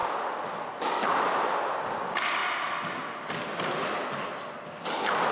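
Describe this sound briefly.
Squash ball being hit in a rally.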